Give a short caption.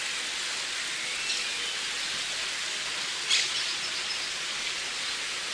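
Small birds calling over a steady rushing hiss.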